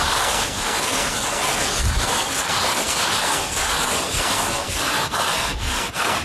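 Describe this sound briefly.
A hand foam rasp, a board with a very coarse grit face and a handle, scraping back and forth over styrofoam (expanded polystyrene) insulation board in repeated strokes. It is shaving down the high spots and joints of the foam to a smooth, level surface.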